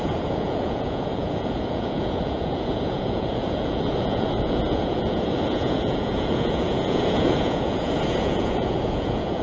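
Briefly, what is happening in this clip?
Ocean surf breaking and washing over a rock ledge in a steady rush.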